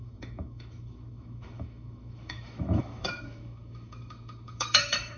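Almond flour being scooped out of a plastic canister: light scrapes and taps, a dull knock about two and a half seconds in, then a few ringing clinks against a glass bowl near the end, over a low steady hum.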